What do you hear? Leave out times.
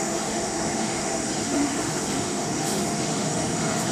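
Steady outdoor drone of insects buzzing and chirring.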